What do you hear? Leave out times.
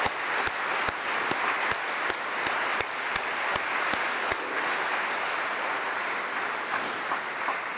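A large crowd applauding.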